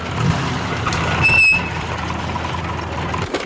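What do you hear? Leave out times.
A motor vehicle's engine running.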